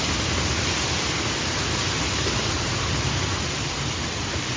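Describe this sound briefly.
Heavy, steady rain with low rumbles of thunder swelling in several times.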